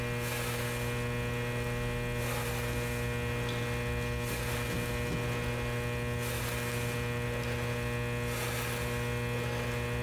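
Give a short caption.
Steady low electrical hum with evenly spaced overtones.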